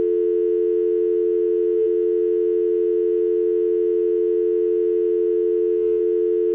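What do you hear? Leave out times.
Telephone dial tone: a continuous two-note tone of the North American kind, held steady and unbroken.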